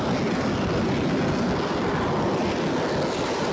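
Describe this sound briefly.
Mirage-type delta-wing fighter's jet engine running as the aircraft taxis.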